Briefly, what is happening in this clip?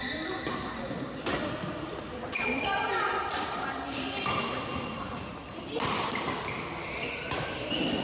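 Doubles badminton rally in a large echoing hall.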